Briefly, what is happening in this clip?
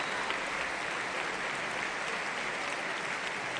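Concert-hall audience applauding steadily after a performance, with the band's players joining in the clapping.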